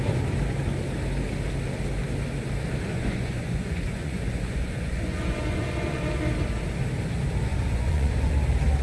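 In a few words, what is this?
boat engine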